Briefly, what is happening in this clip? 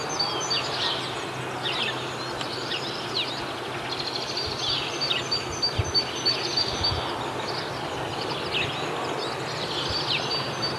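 Outdoor birdsong: many small birds chirping and trilling.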